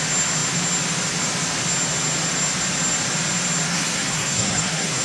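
Marine One helicopter's turbine engines running on the ground, a steady, loud rush of engine noise that does not change.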